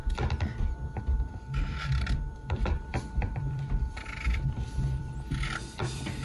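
Felt-tip dry-erase marker drawn across a glass plate in short strokes: a soft rubbing hiss that comes and goes, with a few light clicks of the tip against the plate.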